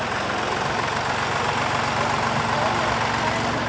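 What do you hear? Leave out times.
Tractor engines running steadily, slowly getting louder.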